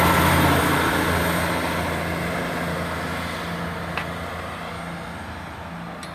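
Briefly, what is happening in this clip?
Class 158 diesel multiple unit pulling away from the platform, its diesel engine throbbing as it accelerates.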